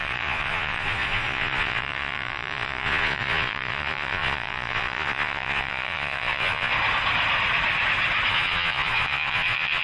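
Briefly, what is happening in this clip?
NSWGR 38 class Pacific steam locomotives 3801 and 3830 working hard as they approach, with rapid steam exhaust beats and rail noise. The sound fades up from silence and grows steadily louder as the train draws nearer.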